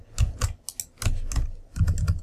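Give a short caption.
Computer keyboard being typed on: quick, irregular key clicks in short runs, as the closing heading tags in an HTML file are edited.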